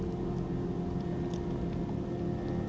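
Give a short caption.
A motor running with a steady drone of several held pitches, with scattered light clicks and knocks over it.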